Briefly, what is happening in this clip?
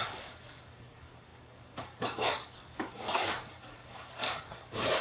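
Box cutter slicing through packing tape on a cardboard box: a string of about eight short scratchy cuts and scrapes, irregularly spaced.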